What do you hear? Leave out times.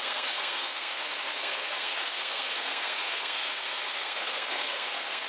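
Gravity-feed compressed-air spray gun hissing steadily as it sprays primer onto a car's trunk lid.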